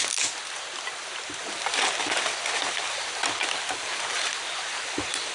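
Dry banana leaves and dry sticks crackling and snapping as they are handled and piled on the ground: a few sharp crackles, the loudest in the first half-second, with more about two, three and a half and five seconds in.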